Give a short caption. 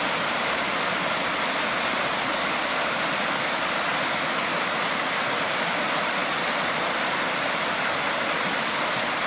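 A small stream rushing in a cascade of white water over rocks.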